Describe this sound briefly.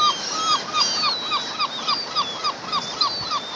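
A flock of seabirds calling.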